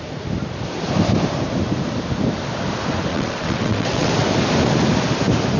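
Storm surf breaking and washing up a pebble beach, with wind buffeting the microphone. The hiss of the surf grows louder about four seconds in.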